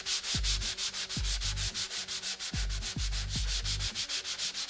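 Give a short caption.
Hand sanding dried 20-minute joint compound on a drywall patch with a coarse 80-grit sanding sponge.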